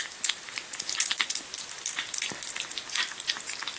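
Scottish kittens eating soft pâté from a plate: faint, irregular wet smacking and lapping clicks.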